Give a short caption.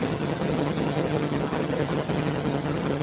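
Shay geared steam locomotive and its train running on the rails, a loud, steady, unbroken sound.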